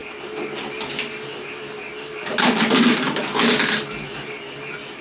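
K'NEX ball machine running: plastic balls clicking and clattering along the plastic tracks over a steady motor hum. About halfway through comes a louder stretch of rattling that lasts about a second and a half.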